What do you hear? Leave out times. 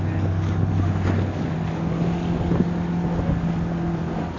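Motorboat engine running with a steady note that shifts in pitch a couple of times, over wind buffeting the microphone and water splashing against the hull.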